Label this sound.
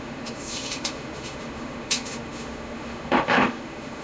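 masking tape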